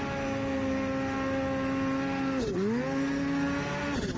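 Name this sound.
snowmobile engine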